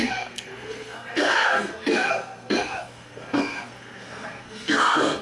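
A man coughing in a fit, about six harsh coughs with short gaps between them.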